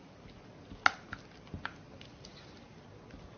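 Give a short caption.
Silicone spatula mixing cream cheese and sugar in a glass bowl.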